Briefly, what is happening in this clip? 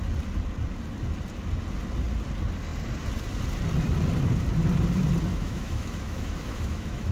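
Heavy rain falling on a car's windscreen and roof, heard from inside the cabin over steady engine and road noise.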